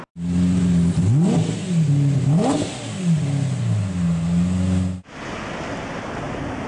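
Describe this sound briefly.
Performance car engine revving hard in a street.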